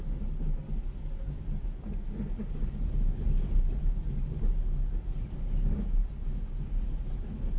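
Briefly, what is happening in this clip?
A motor vehicle engine running steadily, a deep, even rumble.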